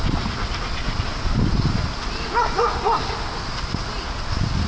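A dog whining in a few short, high, arched notes about two and a half seconds in, over low uneven noise.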